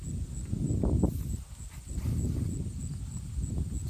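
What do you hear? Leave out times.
A Wagyu calf suckling at its mother's udder.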